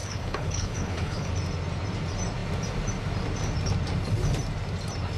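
Amusement-park monorail car running along its elevated track, heard from on board as a steady low rumble with faint clicks and rattles.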